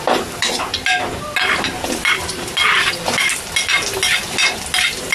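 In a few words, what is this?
stir-frying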